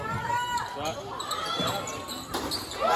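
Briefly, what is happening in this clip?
A basketball dribbling and bouncing on a hardwood gym court during play, with voices of players and spectators shouting over it.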